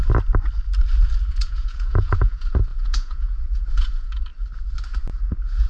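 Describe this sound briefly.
Footsteps pushing through dense saplings and brush, with irregular sharp twig snaps and rustling, over a steady low rumble on the microphone.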